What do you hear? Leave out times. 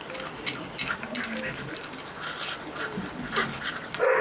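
German Shorthaired Pointer puppy eating dry kibble from a stainless steel bowl: scattered small crunches and clicks of kibble against the metal.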